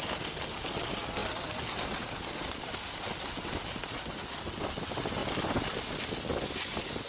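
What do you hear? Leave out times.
Wind rushing over a moving phone's microphone.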